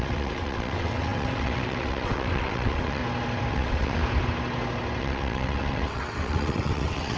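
An engine on a crane truck running steadily, with a low rumble and a steady hum, while the truck's boom holds a 50-foot flagpole in place.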